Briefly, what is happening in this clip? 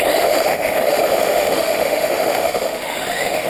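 Small electric 1/18-scale Mini Recon RC truck driving over gravel, its motor whining up and down in pitch as it speeds up and slows.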